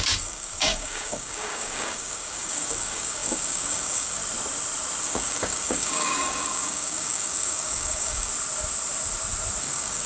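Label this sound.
rifle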